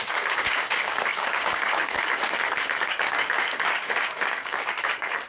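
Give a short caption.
Crowd applause.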